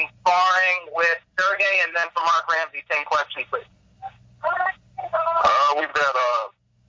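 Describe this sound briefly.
Only speech: a person talking over a conference-call telephone line, with a faint low hum heard in the pauses.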